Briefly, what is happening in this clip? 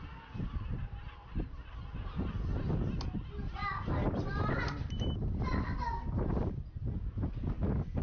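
Seagulls calling as they fly around a high tower, over a steady rumble of wind on the microphone.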